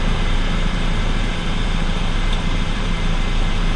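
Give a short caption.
Helicopter engine and rotor drone heard from inside the cabin: a loud, steady hum with a low pulsing rotor tone.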